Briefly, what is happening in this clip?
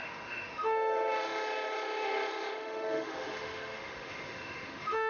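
An Amtrak P42DC locomotive's air horn sounds about five chord blasts, mostly long with one short, as the train approaches grade crossings.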